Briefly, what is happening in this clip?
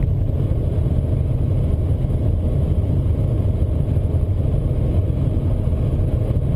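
Helicopter engine and rotor noise heard inside the cockpit in flight: a loud, steady, low drone with no change in pitch.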